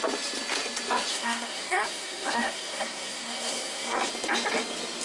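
Short animal calls: one about two seconds in and a couple more around four to four and a half seconds, with faint scattered clicks between them.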